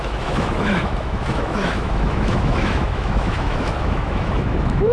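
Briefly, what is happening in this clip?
Swift river current rushing around a canoe, with wind buffeting the microphone.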